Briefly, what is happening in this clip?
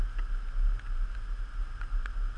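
Muffled wind and water noise from a Hobie Tandem Island sailing kayak under way, with a steady low rumble and scattered small clicks and knocks from the boat.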